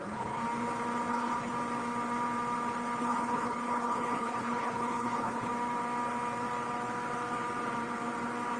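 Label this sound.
blender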